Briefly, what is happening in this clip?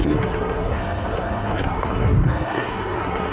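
A few sharp clicks and knocks.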